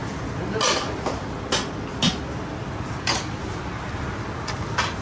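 Dishes and utensils clinking and knocking: about five sharp, irregular clacks, the loudest about a second in, over a steady low background noise.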